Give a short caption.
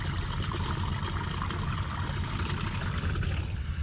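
Steady trickling, splashing water with a low rumble underneath.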